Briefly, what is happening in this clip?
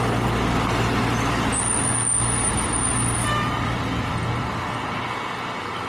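Hi-rail rail inspection truck running on the rails towards and past the listener.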